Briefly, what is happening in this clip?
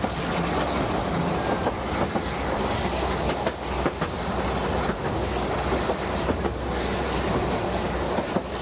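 Welsh Highland Railway narrow-gauge train running steadily, with a continuous rumble and frequent clicks of the wheels over the track.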